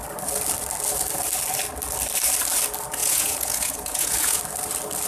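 Clear cellophane gift wrap crinkling and rustling in irregular bursts as it is pulled open by hand.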